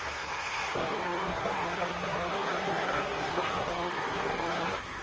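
Hand-held immersion blender running in a tall plastic beaker, puréeing cooked chickpeas with water and oil into a thick cream. The motor hum grows louder and denser about half a second in, then briefly drops off near the end.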